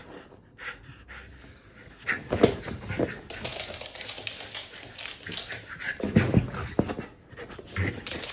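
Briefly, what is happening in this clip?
Shiba Inu scampering about on a wooden floor, its claws clicking and scrabbling in irregular bursts, with rustling as it tugs at a plush dog bed.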